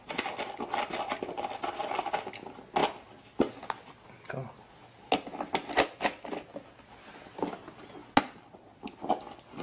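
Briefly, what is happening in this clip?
Plastic bottle crinkling and clicking as a pig works at it with its snout and mouth, twisting the cap off, with many sharp irregular clicks over a steady crackle.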